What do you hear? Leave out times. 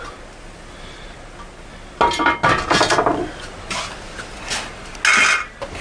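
Cast iron Dutch oven lid handled with a metal lid lifter.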